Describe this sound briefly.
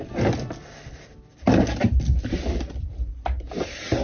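Cardboard shipping box being opened by hand: irregular scraping, tearing and rustling of cardboard and packing tape.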